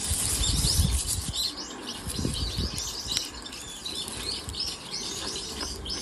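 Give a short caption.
Small birds chirping repeatedly in the background, with rustling and a few dull bumps from hands working a pine bonsai's roots and soil into a plastic pot close by.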